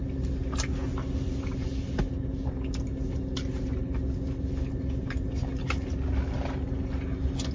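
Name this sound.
wrapper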